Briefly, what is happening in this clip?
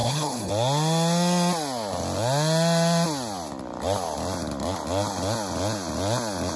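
Ported two-stroke Poulan Wild Thing chainsaw cutting into a rotten stump at ground level. The engine revs up and drops back again and again, and sags to a lower, wavering speed during the longer cuts.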